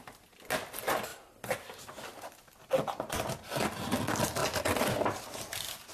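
Packing tape on a cardboard box being cut and torn open, with a few sharp clicks at first, then a rapid run of tearing and crinkling from about three seconds in.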